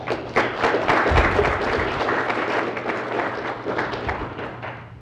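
Audience applauding at the end of a talk: a burst of many hands clapping that starts a moment in, peaks within a couple of seconds and fades out near the end.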